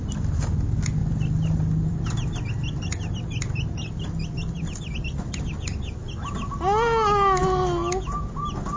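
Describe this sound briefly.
Naked-neck (ayam botak) chicks peeping in quick clusters of short high calls, over a low steady hum.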